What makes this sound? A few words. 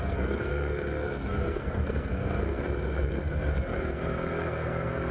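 race car engine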